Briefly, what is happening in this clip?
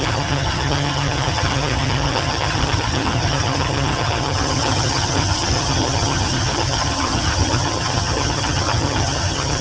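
Heavy engine idling steadily, with an even low throb that neither builds nor fades.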